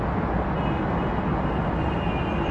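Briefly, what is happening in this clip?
Steady wash of city traffic on a busy multi-lane road: engines and tyres blending into a continuous noise.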